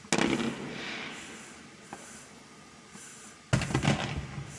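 Two bangs of aerial fireworks about three and a half seconds apart, each trailing off in a rolling echo. The second, near the end, is louder and deeper.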